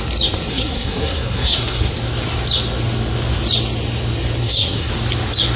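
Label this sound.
bird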